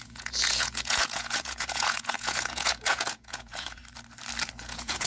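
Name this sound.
card pack wrapper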